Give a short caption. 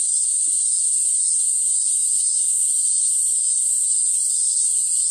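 Cicadas in a loud, steady, high-pitched drone that does not let up.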